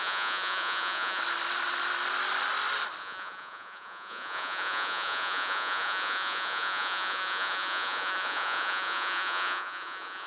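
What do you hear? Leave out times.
Dirt modified race car's V8 engine heard from inside the car.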